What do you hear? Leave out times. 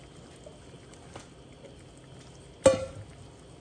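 Spoon and pan sounds from a pan of beef kaldereta with chunks of carrot, potato and bell pepper.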